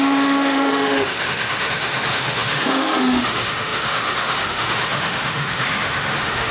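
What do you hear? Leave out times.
Union Pacific Big Boy 4014 steam locomotive approaching out of a tunnel and across a trestle, its running noise growing steadily louder.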